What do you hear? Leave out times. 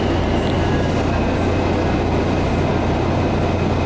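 Washington Metro 3000-series railcar running through a subway tunnel, heard from inside the car: a steady, loud rumble of wheels and running gear.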